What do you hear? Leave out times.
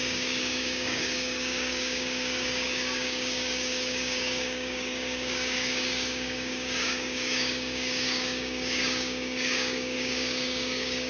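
A wad of fibre rubbed by hand over a carved wooden panel to work in polish, a series of rasping strokes, over a steady hum that runs throughout.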